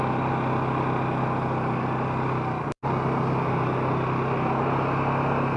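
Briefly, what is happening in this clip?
Four-wheeler (ATV) engine running steadily under way.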